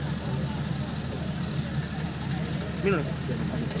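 Indistinct murmur of voices over a steady low hum.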